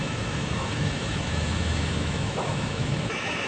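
P36-class steam locomotive standing at the platform, venting steam with a steady hiss that gets a little louder and brighter near the end.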